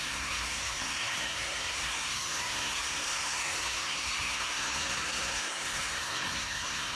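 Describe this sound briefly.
Small Eggliner model trains running on an elevated outdoor track.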